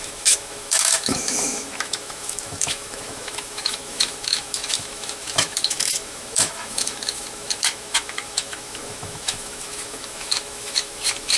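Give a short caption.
Precision screwdriver clicking and ticking as it backs long screws out of a plastic gimbal arm, with small metal screws tapped down on a desk. The clicks are scattered and irregular, a few sharper than the rest.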